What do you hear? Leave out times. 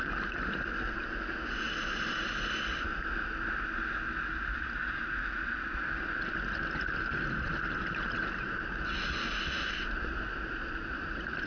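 Scuba diver breathing through a regulator, heard underwater through the camera housing.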